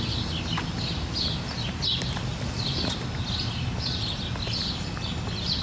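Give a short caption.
Birds chirping over and over in short high calls, fairly faint.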